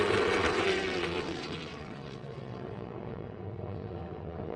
british motorcycle grand prix 2006 ... free practice 1 ... one point stereo mic to minidisk ...